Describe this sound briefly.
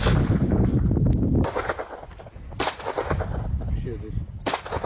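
Kalashnikov-pattern assault rifles fired as single shots.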